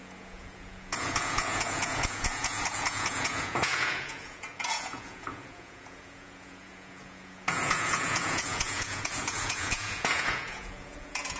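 Thin sheet metal being bent and worked along a fold line over a wooden edge, rattling with rapid knocks in two bouts of three to four seconds each. A faint steady hum fills the pauses between the bouts.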